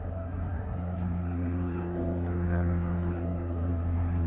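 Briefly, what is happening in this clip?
Class 50 and Class 33 diesel locomotives, an English Electric 16-cylinder and a Sulzer 8-cylinder engine, working a train.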